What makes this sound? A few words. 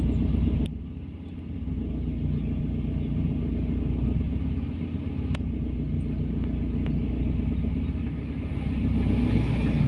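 combine harvester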